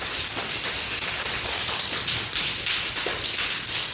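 Hands rubbing and stroking along the forearms and sleeves in a self-massage, a soft, irregular rustling and brushing of skin and cloth.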